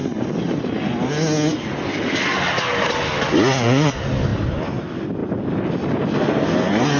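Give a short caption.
Dirt bike engines revving up and down as the bikes ride the track.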